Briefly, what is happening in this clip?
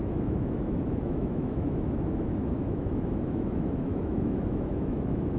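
A steady, unbroken low rumbling noise with no rhythm or events: a calming background noise track laid over the video.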